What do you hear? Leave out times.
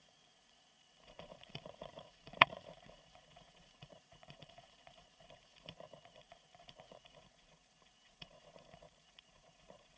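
Bicycle rolling over a bumpy dirt road: irregular muffled knocks and rattles from the bike and its handlebar mount.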